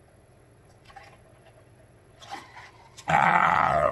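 A man gulping ice water from a large plastic jug, the swallows faint. About three seconds in there is a loud, breathy voiced exhale lasting about a second as he comes off the jug.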